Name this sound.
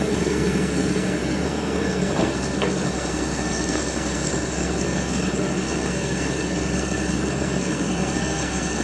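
excavator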